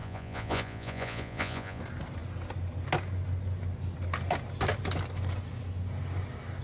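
Scattered sharp metallic clicks and clinks, about half a dozen, the loudest about three seconds in and about four and a half seconds in: parts and tools being handled while a rear drum brake is reassembled.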